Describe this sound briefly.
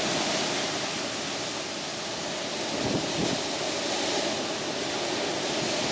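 Strong storm wind rushing through trees in a steady roar.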